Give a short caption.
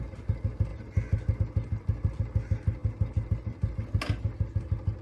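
1958 Royal Enfield G2 Bullet's single-cylinder four-stroke engine idling with an even, pulsing thump.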